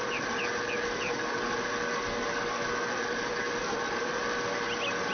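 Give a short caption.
Electric stand mixer running steadily at constant speed, its flat beater working stiff bread dough in a steel bowl, with a steady motor hum.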